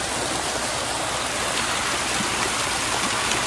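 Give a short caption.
Water rushing and splashing along a sloping stone bank, a steady, even rush.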